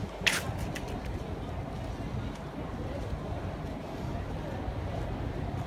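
Outdoor background: a steady low rumble with faint, indistinct voices. A single sharp click comes about half a second in, with a few fainter ticks after it.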